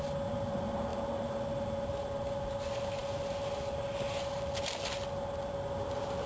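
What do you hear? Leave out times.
Steady machine hum with one constant tone, from an unseen motor or appliance, with a few short clicks and light rustles from vinyl roof material being rolled and smoothed over a car roof.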